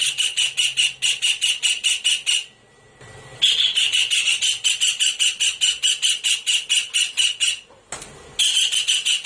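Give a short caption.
A kingfisher calling in rapid runs of sharp, evenly repeated notes.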